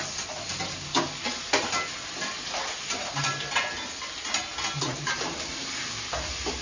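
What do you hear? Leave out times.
Metal spoon stirring and scraping food frying in a metal pan on a gas stove: a steady sizzle with frequent sharp clicks of the spoon against the pan.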